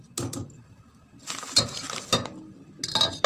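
A metal spoon stirring shredded cabbage in a pot of broth, clinking against the pot several times with a scraping stretch in the middle, then a few more clinks near the end as the lid is set on the pot.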